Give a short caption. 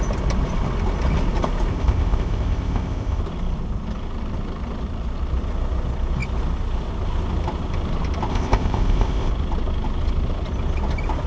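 Off-road 4x4 driving slowly over a rough gravel track, heard from inside the cab: a steady low engine drone, with scattered rattles and knocks from the vehicle bouncing over the stones.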